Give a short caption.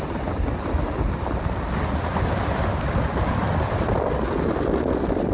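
Wind buffeting the microphone of a moving car, over the rumble of the car's road noise.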